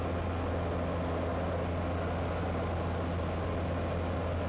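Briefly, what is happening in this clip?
The turboprop engine and propeller of a de Havilland Canada DHC-2 Turbo Beaver running steadily in flight: a loud, even drone with a low hum under a hiss.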